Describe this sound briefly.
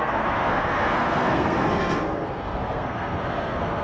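Motorway traffic: heavy lorries and cars passing, a steady rush of tyres and engines.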